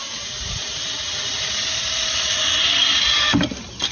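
Zipline trolley running along a steel cable, a hiss that slowly grows louder as the rider comes closer. Near the end a few sharp knocks as the rider crashes into a bush and tree at the end of the line.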